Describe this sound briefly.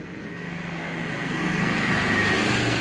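A vehicle passing in the street.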